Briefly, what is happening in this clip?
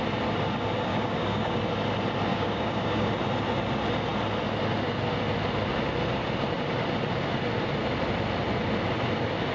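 Single-engine light aircraft's engine and propeller running steadily on final approach, heard inside the cockpit.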